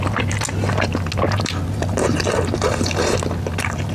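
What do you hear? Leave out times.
Close-miked eating of snail noodles from a bowl.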